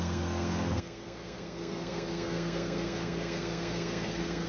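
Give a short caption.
Small boat's outboard motor running steadily under way, with water rushing along the hull.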